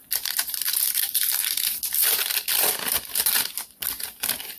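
Foil wrapper of a Panini Playoff football card pack being torn open and crinkled. A dense, crackly rustle starts about half a second in, with the two loudest rips near the middle.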